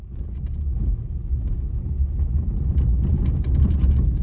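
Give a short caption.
Vehicle driving on a gravel road.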